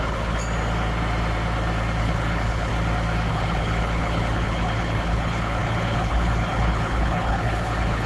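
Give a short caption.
John Deere 3350 tractor's diesel engine idling steadily, just after a hard start.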